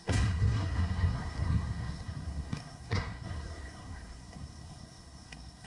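Aerial firework shell bursting close by: a loud bang just after the start, followed by a long rolling echo that dies away over about three seconds. A second sharp bang comes about three seconds in, then a few faint cracks.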